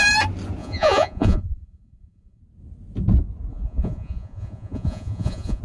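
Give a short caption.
Car sounds: a steady low rumble of engine and road noise.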